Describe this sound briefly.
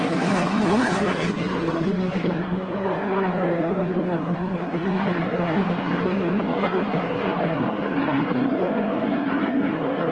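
Loud, continuous jet noise of a Sukhoi Su-35 fighter's twin turbofan engines as it flies its display manoeuvres.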